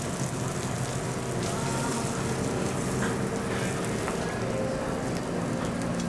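Frying pans of fish and vegetables sizzling steadily in hot oil and butter on the stove, with a few light clinks.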